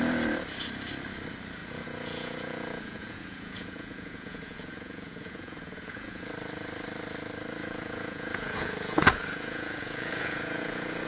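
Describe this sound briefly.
Dirt bike engine running on a rough track.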